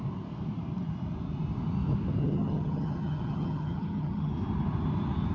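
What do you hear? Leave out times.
McDonnell Douglas MD-83's two rear-mounted Pratt & Whitney JT8D turbofans spooling up to takeoff thrust as the jet starts its takeoff roll.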